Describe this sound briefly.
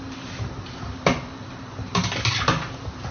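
Spoon knocking and scraping against a stainless steel stockpot while broth is stirred: a handful of sharp metallic clinks.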